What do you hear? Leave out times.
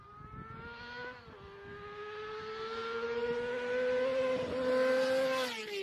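High-revving motorcycle engine accelerating.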